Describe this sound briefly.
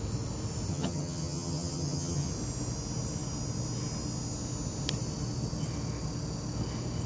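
Steady high-pitched insect chorus trilling over a low rumble.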